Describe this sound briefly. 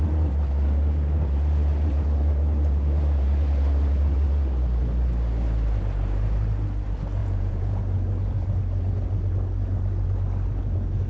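A motor running steadily at low speed, its pitch stepping up and down a few times, with wind buffeting the microphone.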